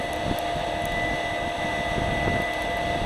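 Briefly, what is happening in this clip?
Airport runway engine noise: a steady whine over a rumbling hiss, from airliner jet engines and a rotary snow-blower truck working the runway.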